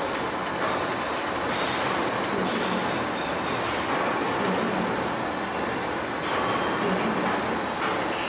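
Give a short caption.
Steady mechanical running noise with a constant high-pitched whine, with faint voices in the background.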